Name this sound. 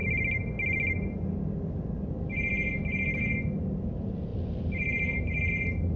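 telephone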